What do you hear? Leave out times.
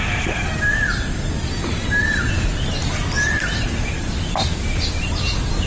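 Rural backyard ambience.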